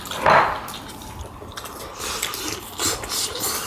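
Wet eating sounds over pork-bone potato soup: one loud slurp about half a second in, then soft scattered clicks.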